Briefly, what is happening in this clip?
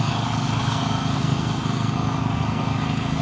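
Small gasoline engine of a Nortrac towable backhoe running steadily, driving the hydraulics as the boom and bucket are worked.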